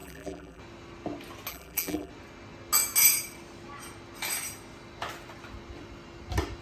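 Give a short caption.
Spoon and containers clinking and knocking in scattered strokes.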